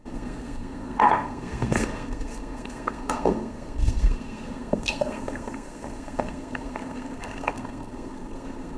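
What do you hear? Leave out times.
Electric countertop blender grinding melon chunks in water.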